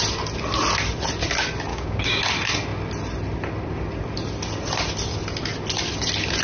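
Tarot cards being handled and laid down one at a time on a wooden tabletop: a series of light, unevenly spaced clicks and taps with a brief soft slide of card.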